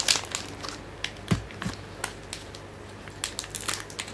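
Foil wrapper of a Pokémon booster pack handled in the fingers, giving faint scattered crinkles and small sharp clicks as its sealed top is picked at to tear it open.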